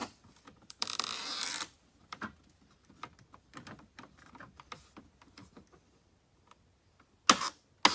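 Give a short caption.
Irregular clicks, taps and knocks of a carbon fiber diffuser being handled and pressed against a plastic bumper.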